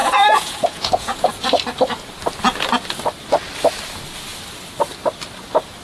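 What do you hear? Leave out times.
Domestic hens clucking in a steady run of short calls, with about five louder, drawn-out calls scattered through.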